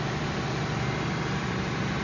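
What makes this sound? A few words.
diesel generator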